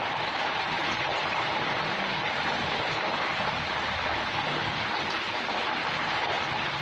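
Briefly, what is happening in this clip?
Batter-coated mushroom pieces deep-frying in a deep pan of hot oil: a steady, dense sizzle that holds at an even level while they are turned in the oil.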